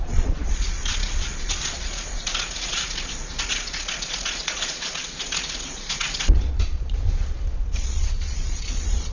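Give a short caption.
Aerosol spray-paint cans hissing onto a wall in repeated bursts of varying length, with short breaks between strokes.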